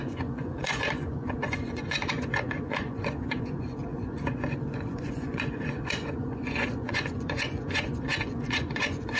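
A steel bolt being turned in by hand into the aluminium case of a Mitsubishi Evo X DCT470 dual-clutch transmission: a string of light, irregular metallic clicks and ticks as the threads and fingers work it. The loudest clicks come right at the start and about half a second in.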